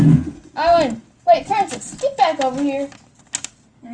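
A girl's voice making short exclamations, with a loud rustle of handling noise at the very start and a short click near the end.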